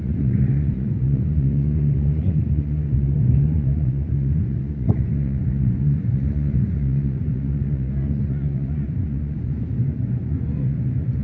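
Open-field ambience: a steady low rumble with faint, distant shouts of soccer players, and one sharp knock a little after the middle.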